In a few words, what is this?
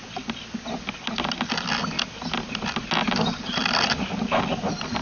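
rod handling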